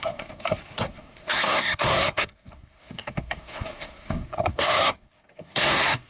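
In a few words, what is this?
impact driver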